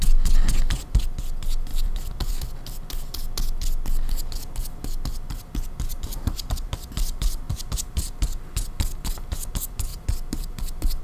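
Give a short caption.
A flat paintbrush stroking acrylic paint onto paper: a continuous run of quick, scratchy brush strokes.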